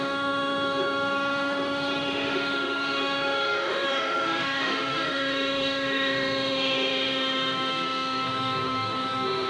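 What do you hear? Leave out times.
Radio-control model airplane engine running steadily in flight, a high, buzzing note whose pitch drifts slightly as the plane manoeuvres.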